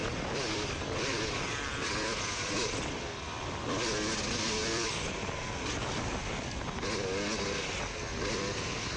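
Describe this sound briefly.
250 cc Yamaha motocross bike engine under hard riding, its pitch climbing and dropping again and again as the rider twists the throttle, shifts and backs off for corners. Wind buffets the microphone throughout.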